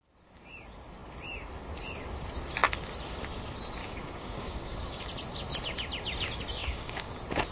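Silence, then faint outdoor ambience fades in: small birds chirping in quick falling notes, more of them in the second half, with a few soft footsteps.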